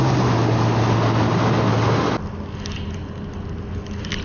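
Bass boat's outboard motor running at speed, with a strong low hum and wind and water rushing past. About two and a half seconds in, it cuts off abruptly to a much quieter steady low hum with a few faint clicks.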